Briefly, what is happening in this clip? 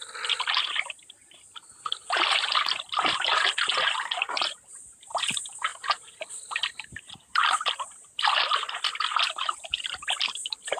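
Wire fox terrier splashing about in the water of a shallow plastic paddling pool, in bouts of sloshing and splashing with short pauses.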